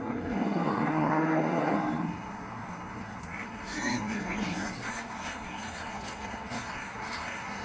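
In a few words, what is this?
gull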